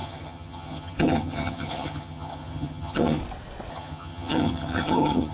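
Ice in a frozen animal water bucket being struck: about six sharp, irregularly spaced clinks and knocks. The ice is frozen solid.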